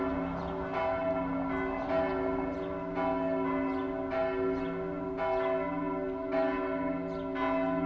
Went by the church and heard the bells loud and clear.
It was a beautiful sunny day, with almost no wind.
A lot of the locals and turist alike walking arround in the city.
Recorded with a Sony PCM D100 about 50 meters from the belltower.
sadly there is some traffic and other noice on the recording, but again, that is how it sounds in this spot.
Send me an email if you want it
Bergen, Norway, 18 May 2018, 16:00